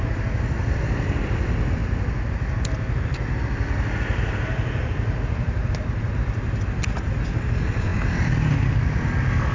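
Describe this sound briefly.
Motorcycles running in city traffic: a steady low rumble of engines and road noise, heard from a camera mounted on a motorcycle, with a few faint clicks.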